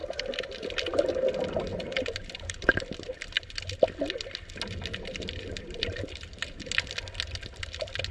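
Underwater reef sound: dense, irregular crackling clicks with a couple of louder snaps among them, over a low steady water rumble. The clicks are parrotfish and other coral-eating fish crunching on coral.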